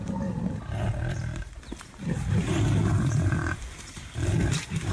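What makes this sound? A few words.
lion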